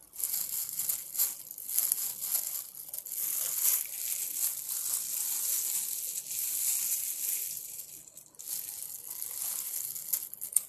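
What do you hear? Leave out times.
Scissors snipping through fresh watercress stems and leaves.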